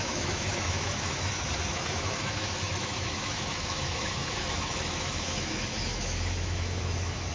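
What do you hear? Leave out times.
Whirlpool dishwasher running with its flow meter unplugged: a steady low hum with a hiss of water as the machine tries to fill. It gets no flow-meter reading, the condition that throws its F6 error.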